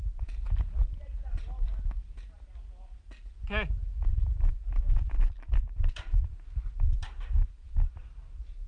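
Scattered sharp pops, typical of paintball markers firing around the field, over a steady rumble of wind on the camera microphone. A brief distant shout comes about three and a half seconds in.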